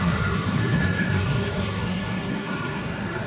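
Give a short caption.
Laser engraver running.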